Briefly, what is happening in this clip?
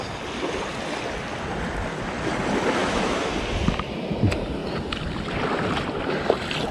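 Small waves washing up onto a sandy beach, the surf rising and falling several times, with wind on the microphone and a few faint clicks.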